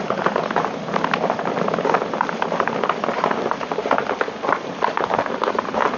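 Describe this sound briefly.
Footsteps of several people crunching in fresh snow: a quick, irregular run of short crunches.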